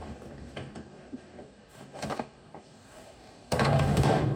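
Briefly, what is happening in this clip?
Dishwasher door opened and its rack of plastic calf feeding bottles handled: a run of clicks, knocks and plastic clatters.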